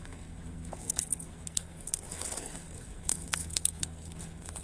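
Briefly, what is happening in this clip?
Hooked black bass splashing at the surface as it is played in and scooped into a landing net, with scattered sharp clicks and crackles from the tackle and net being handled.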